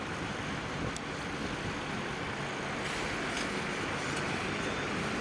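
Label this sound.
fire engine siren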